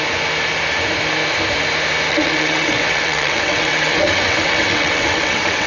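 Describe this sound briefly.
Longer LK5 Pro 3D printer printing: a steady whir from its cooling fans with a high fan tone, under short low tones from the stepper motors that change in pitch as the print head moves.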